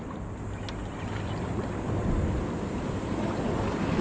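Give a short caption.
Wind rushing over the microphone together with the wash of water, rising slightly in loudness, with a couple of faint clicks.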